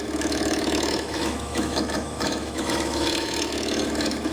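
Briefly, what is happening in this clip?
Roughing gouge cutting a wood blank spinning on a lathe between centers. It makes a steady, rapid rattling chatter as the tool takes the stock from rough toward round.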